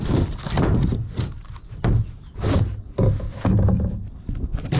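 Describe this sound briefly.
Footsteps and knocks on a plywood roof deck.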